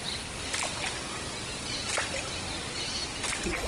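A Clyde topwater stickbait is twitched on the water and makes a few short, sharp plops, about one every second or so, as it dives and pops back up. A faint steady hiss runs underneath.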